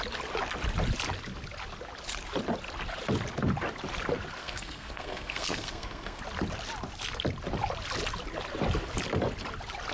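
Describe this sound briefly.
Kayak paddle strokes dipping and splashing in lake water, with short irregular splashes and drips.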